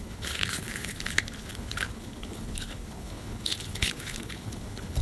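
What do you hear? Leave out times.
Soft scattered clicks and scrapes as a lump of bloomed gelatine is scraped from a small glass bowl into a stainless steel saucepan of hot cocoa glaze mixture and stirred in with a silicone utensil.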